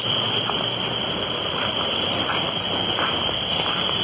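Steady, high-pitched chorus of insects, with a few faint short ticks scattered through it.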